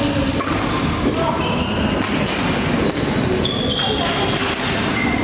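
Badminton doubles rally in a busy sports hall: rackets striking the shuttlecock, with thuds and short squeaks of shoes on the wooden court floor over steady background chatter.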